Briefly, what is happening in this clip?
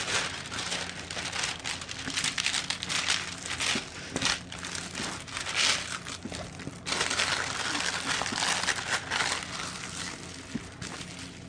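Clear plastic protective film on a diamond painting canvas crinkling as hands rub and press it flat, in irregular rustling bursts. The canvas is being smoothed out of its creases.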